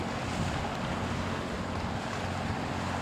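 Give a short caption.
Wind buffeting the microphone over rushing, splashing sea water churned up by a moving ship and a pilot boat running alongside, with a low steady hum underneath.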